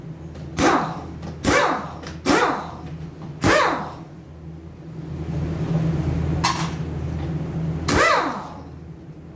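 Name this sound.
air blow gun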